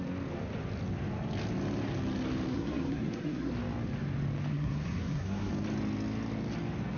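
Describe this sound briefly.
Several four-cylinder dirt-track race cars running together, engines idling with repeated short throttle blips that rise and fall in pitch.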